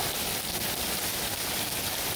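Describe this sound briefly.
Hail mixed with heavy rain pelting a wet concrete driveway: a steady dense hiss with scattered small ticks of hailstones.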